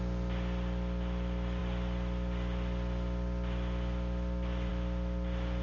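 Steady electrical hum with a hiss of static on the open launch-commentary audio line, with no one talking. The hiss swells slightly a few times.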